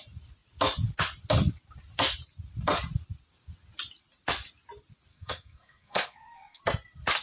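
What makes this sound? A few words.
chopping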